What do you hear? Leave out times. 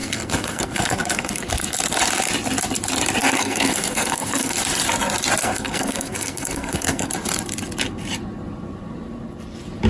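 A plastic sachet of dried ramen toppings being handled and shaken out.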